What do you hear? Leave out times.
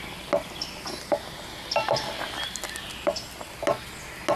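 Coarse salt sprinkled over a raw elk steak on a wooden cutting board.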